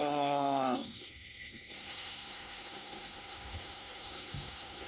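A steady hiss of plant background noise, unchanging throughout. Near the start a man briefly voices a short word of about a second.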